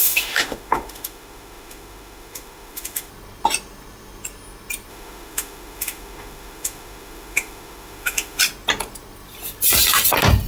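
Scattered light clicks and clinks of small hard objects being handled, sparse in the middle, busier just after the start, with a louder cluster and a dull thump near the end.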